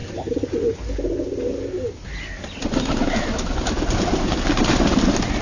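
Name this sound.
pigeon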